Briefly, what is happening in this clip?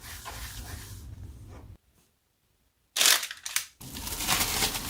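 A thin plastic bag rustling and crinkling loudly as it is pulled over a pan of shaped dough balls, cutting off sharply. Before it come faint soft rubbing sounds of dough being rolled on a countertop.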